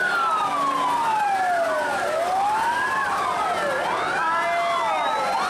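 Several fire-truck sirens on old Škoda 706 RTHP fire engines wailing at once, out of step with each other. Each slowly rises and falls in pitch, so the tones cross and overlap.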